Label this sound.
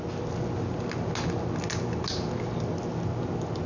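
egg cracking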